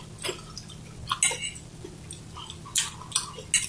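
Metal fork clicking and tapping against a plate as nachos are picked up, about six short, sharp clicks spread through an otherwise quiet stretch.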